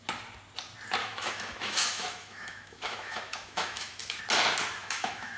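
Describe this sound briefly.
A kitchen knife scraping and cutting at a sheet of packaging.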